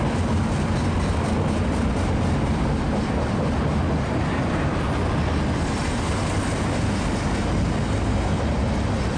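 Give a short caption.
CN 108 double-stack intermodal freight train rolling past: a loud, steady rumble of wheels on rail.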